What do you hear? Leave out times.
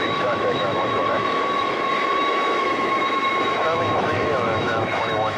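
McDonnell Douglas DC-10 freighter's three turbofan engines at taxi power as the jet rolls past: a steady rumble with a constant high-pitched whine.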